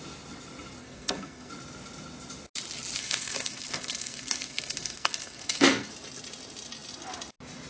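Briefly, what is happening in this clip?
Green chiles sizzling and crackling in a hot pan as they are blistered (toreados), stirred with a spatula.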